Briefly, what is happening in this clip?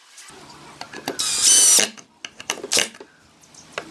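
Cordless drill driver running in short bursts to drive screws into a pine board.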